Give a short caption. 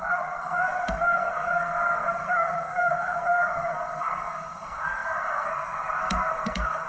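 A pack of deer-hunting hounds baying on a running chase, many voices overlapping without a break.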